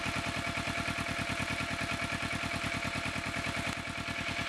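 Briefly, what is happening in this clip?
Kawasaki Ninja 650R parallel-twin engine idling steadily.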